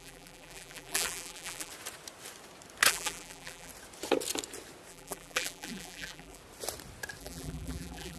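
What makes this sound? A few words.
branches snapping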